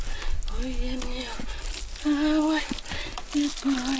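A person's voice humming a slow tune in short held notes, a few at slightly different pitches about a second apart. There is a single sharp click about a second in, over a low steady rumble.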